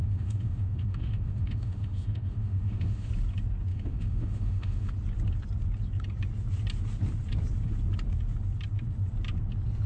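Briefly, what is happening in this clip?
Car driving on city streets: a steady low rumble of road and engine noise, with frequent small clicks and rattles throughout.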